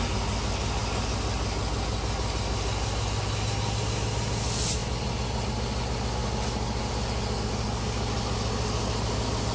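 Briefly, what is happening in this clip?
Diesel passenger train running, a steady low rumble.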